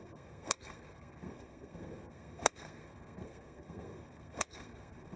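A golf driver striking a ball: three identical sharp cracks about two seconds apart.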